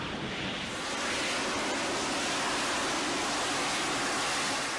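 Steady rushing jet-engine noise of an AV-8B Harrier hovering on its vectored-thrust turbofan. It gets brighter and a little louder about a second in.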